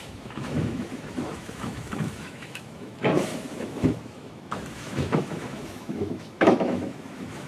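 Cut arborvitae branches being heaved by hand into a wooden box on a trailer: the twigs and foliage rustle, with a few sudden knocks as branches strike the box. The loudest knock comes near seven seconds in, another about three seconds in.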